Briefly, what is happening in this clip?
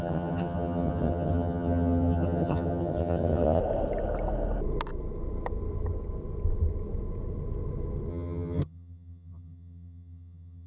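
A boat's motor running steadily, heard underwater, a steady droning hum with a few faint clicks.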